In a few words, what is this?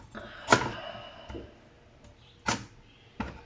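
knife chopping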